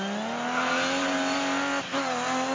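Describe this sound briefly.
BMW E36 rally car engine accelerating hard toward the listener.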